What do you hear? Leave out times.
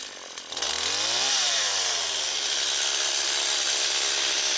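Chainsaw cutting through a fallen tree.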